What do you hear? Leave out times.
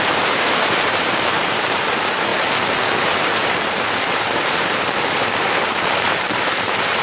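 Strings of firecrackers going off without a break, the bangs so rapid that they merge into one steady, dense crackle.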